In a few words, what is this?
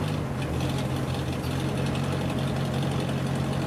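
tractor engine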